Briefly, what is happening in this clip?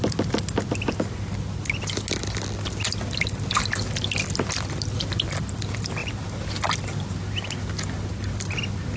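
Muscovy ducklings peeping faintly in short groups while they paddle and dabble in shallow water.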